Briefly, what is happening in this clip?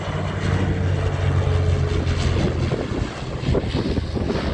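Boeing 737 MAX 8 jet engines rumbling as the airliner slows on the runway after touchdown, with wind on the microphone.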